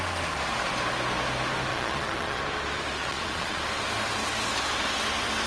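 A vehicle engine idling steadily, with traffic noise going by on the road.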